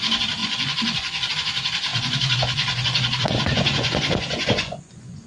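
Wooden hand-drill spindle spun fast between the palms on a wooden fireboard: a steady scratchy friction hiss of wood grinding on wood and hands rubbing the spindle, with a few sharp clicks. The board is smoking as the ember forms. The drilling stops abruptly about four and a half seconds in.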